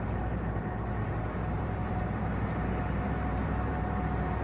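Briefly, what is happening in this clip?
Claas Jaguar 970 self-propelled forage harvester chopping maize, its V12 engine and crop flow running steadily at full work with a high steady whine over the machinery noise, together with the engine of a Fendt 824 Vario tractor travelling alongside with the silage trailer.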